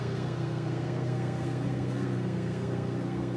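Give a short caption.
A steady low hum with a few held pitches, machine-like and unchanging.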